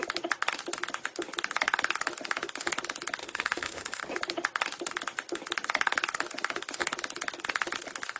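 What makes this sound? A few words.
clicking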